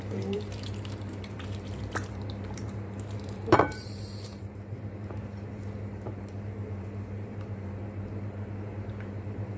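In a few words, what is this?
kitchenware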